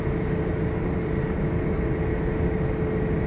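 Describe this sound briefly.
Car driving slowly, heard from inside the cabin.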